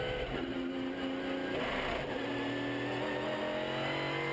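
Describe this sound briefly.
Pagani Zonda R's 6.0-litre V12 at full throttle, heard from inside the cockpit, revving hard through the gears.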